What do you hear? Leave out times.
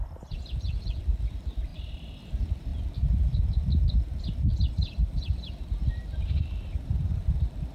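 Outdoor ambience: small birds chirping in short runs of quick high notes, a few times, over a low, uneven rumble.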